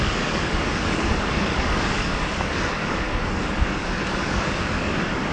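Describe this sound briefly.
Wind buffeting the microphone: a steady low rumble over an even hiss of outdoor ambience.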